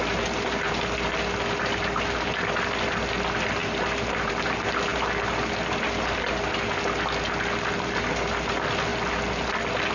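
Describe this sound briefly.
Two large stainless-steel stockpots of pork-bone soup boiling on gas burners: a steady bubbling with a crackle of many small pops, over a steady hum.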